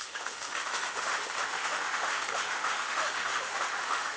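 Audience applauding, breaking out suddenly and continuing loudly, with one pair of hands clapping close to the microphone.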